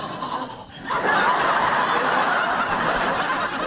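Studio audience laughing. The laughter dips briefly just before a second in, then swells up again and carries on.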